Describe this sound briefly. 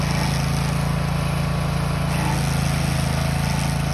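Tracked stump grinder's engine running steadily at work while its cutter wheel grinds into a tree stump. The engine note swells and dips slightly as the wheel is swept across the stump.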